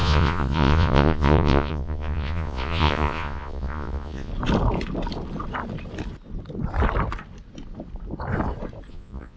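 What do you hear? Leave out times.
Mountain bike descending a steep, loose stony track: tyres crunching and clattering over rocks and the bike rattling in uneven bursts, with wind buffeting the microphone.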